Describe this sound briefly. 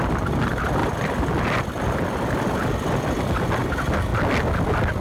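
Royal Enfield motorcycle on the move, its engine running under loud, gusty wind rush on the microphone.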